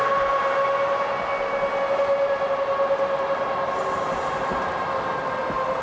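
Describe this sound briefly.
Passenger coaches of a train rolling past, with a steady high-pitched whine with overtones sounding over the rumble and slowly sinking in pitch. A few faint knocks come from the wheels late on.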